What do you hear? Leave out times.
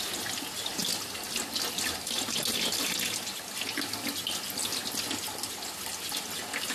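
Kitchen tap running into a stainless steel sink while a cuttlefish is rinsed and worked by hand under the stream, with splashes and occasional knocks against the sink.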